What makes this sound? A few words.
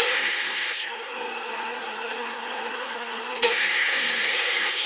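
miter saw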